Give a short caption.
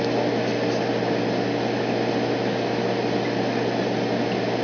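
Steady hum of reef aquarium equipment such as a pump, a low drone with a fainter higher tone over an even hiss.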